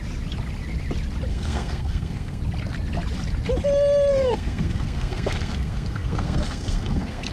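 Steady wind and water noise around a kayak at sea, with a single high, held tone about a second long midway through.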